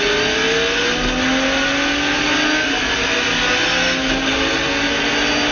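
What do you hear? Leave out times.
Ferrari 250 LM's 3.3-litre V12 at racing speed, heard from the cockpit. The engine note climbs and drops again and again as the car accelerates and shifts gear.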